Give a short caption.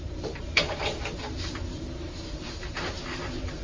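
Lift call buttons being pressed.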